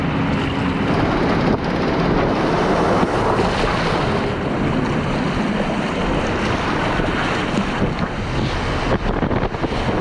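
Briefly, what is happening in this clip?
Steady rush of whitewater rapids, with wind noise on the microphone.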